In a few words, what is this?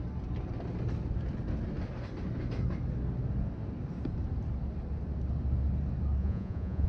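vehicle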